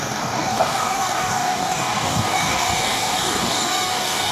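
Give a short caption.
Caterpillar 120M motor grader's diesel engine running as the machine manoeuvres.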